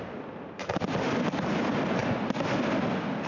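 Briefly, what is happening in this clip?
Aerial firework shells bursting.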